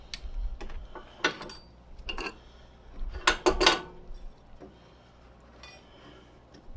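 Metal parts of the Dyna Myte 2800 CNC mill's Y axis clinking and scraping as it is taken apart by hand, in scattered short strokes, the loudest pair about three seconds in, with a dull knock near the end.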